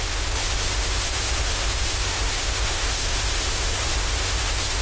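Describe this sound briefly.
Loud, steady hiss like static that does not change, with a low hum underneath.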